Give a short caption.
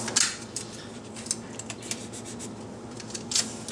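Adhesive tape being pulled and torn from the roll and pressed down around a wooden screen-printing frame: a series of short crackling rips.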